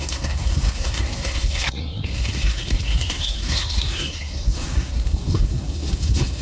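Outdoor ambience with a low steady rumble, a few bird chirps about three seconds in, and the light rustle of thin flatbread sheets being folded and handled.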